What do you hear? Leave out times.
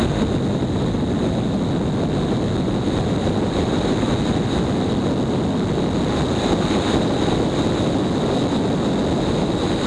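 Streak Shadow microlight's engine and propeller running steadily in flight, heard from on board under heavy wind noise on the microphone.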